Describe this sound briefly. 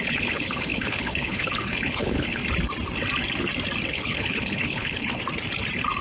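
Water trickling steadily over the stones into a shallow pebble-bottomed bird pond.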